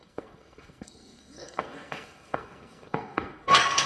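Soft shuffling footsteps and light taps, then near the end a sudden metallic clank with a steady ringing tone as a safety squat bar is lifted off the squat rack's hooks.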